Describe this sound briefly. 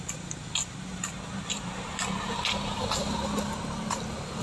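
Domestic cat crunching dry kibble.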